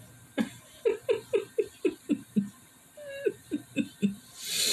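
A woman laughing: two bouts of short 'ha' pulses, about four a second, each falling in pitch. Near the end comes a loud breathy rush of noise, louder than the laugh.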